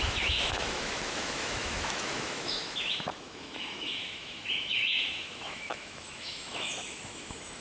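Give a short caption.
Forest ambience: several birds chirping and calling in short scattered phrases over a soft steady hiss.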